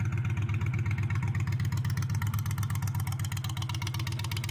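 Honda Fury's V-twin idling steadily through an aftermarket FSD exhaust, a deep, even run of rapid exhaust pulses.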